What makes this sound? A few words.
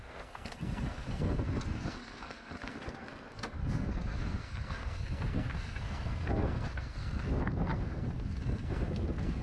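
wind noise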